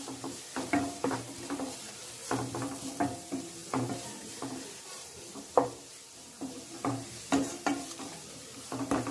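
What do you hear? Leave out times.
Wooden spatula stirring sliced onions, green chillies and curry leaves in a kadai of sizzling oil.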